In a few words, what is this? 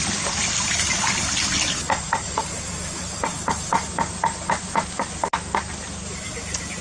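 mortar and pestle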